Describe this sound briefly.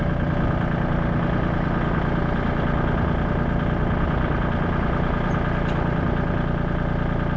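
Kubota L2501 compact tractor's three-cylinder diesel engine running steadily, heard up close.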